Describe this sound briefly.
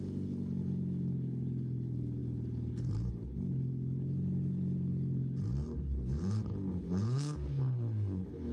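A MK6 Ford Fiesta's four-cylinder engine idling through an aftermarket twin-tip exhaust, loud, and revved in short blips that rise and fall in pitch.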